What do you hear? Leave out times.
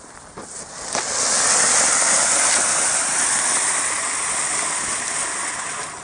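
A small class 2 firework fountain with spinner ejection (Comet Sternkreisel) burning.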